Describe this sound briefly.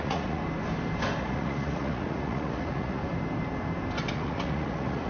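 Factory assembly-line machinery running with a steady low hum.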